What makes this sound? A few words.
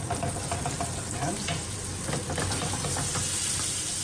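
frying pan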